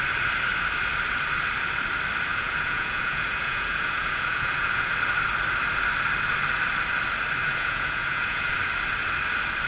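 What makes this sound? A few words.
road traffic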